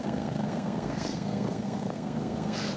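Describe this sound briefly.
Kittens purring steadily close to the microphone, a low rough rumble.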